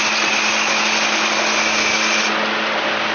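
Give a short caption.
Spray gun jetting cleaner onto an engine block.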